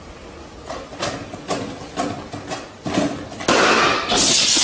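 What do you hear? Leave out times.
A cat's paw batting an inflated rubber balloon, making a string of soft taps.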